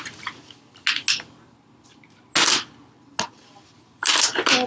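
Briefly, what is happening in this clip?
Plastic water bottle being flipped, landing and picked up again: a string of sharp plastic knocks and clatters.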